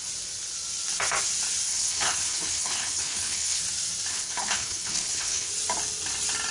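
Chopped onions sizzling in melted butter in a steel pan, being softened without browning, while a spatula stirs them and scrapes and knocks against the pan now and then. The loudest knocks come about a second in.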